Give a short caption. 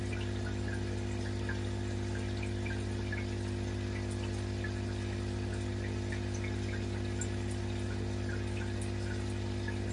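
Aquarium sponge filter bubbling: small air bubbles trickling and popping at the water surface over a steady low hum.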